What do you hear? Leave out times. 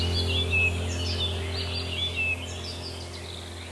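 Small birds chirping and twittering over a steady low hum.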